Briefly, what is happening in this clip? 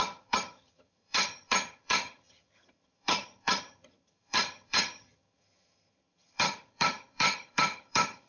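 Hand hammer striking red-hot iron on an anvil, drawing out the flattened arm of a forged cross.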